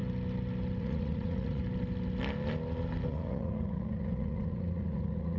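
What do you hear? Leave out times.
Demolition derby car's engine running steadily at low revs.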